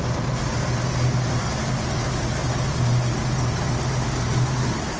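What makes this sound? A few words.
car engine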